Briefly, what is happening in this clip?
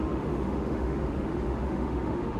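Tea-processing machinery running with a steady, loud mechanical drone and low hum.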